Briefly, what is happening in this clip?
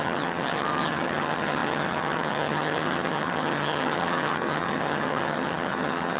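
Many small birds chirping in short, quick notes over a steady low background noise.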